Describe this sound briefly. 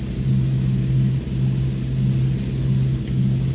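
Canal cruiser's inboard engine running steadily at cruising speed, a low, even drone.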